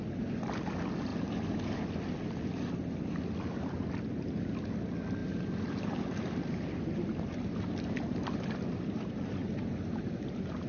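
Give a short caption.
A steady low hum, like a motor running, under wind on the microphone and sea water lapping, with a few faint clicks.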